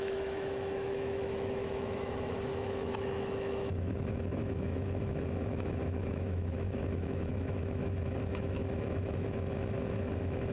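1000-watt vacuum cleaner's blower running steadily with a high whine, forcing air into a drum furnace loaded with garden waste. About four seconds in, a deep low rumble joins it.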